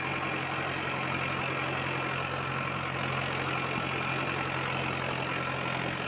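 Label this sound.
tractor engine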